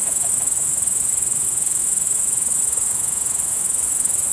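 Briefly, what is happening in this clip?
Crickets trilling in a steady, continuous high-pitched chorus, with softer rapid pulsed chirping lower down that comes and goes.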